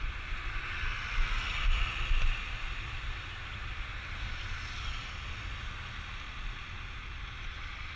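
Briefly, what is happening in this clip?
Wind rushing over an action camera's microphone on a moving rider, with a steady low rumble and road noise.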